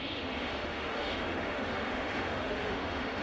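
Steady ballpark crowd noise carried on the game's radio broadcast, an even hubbub with no single loud event.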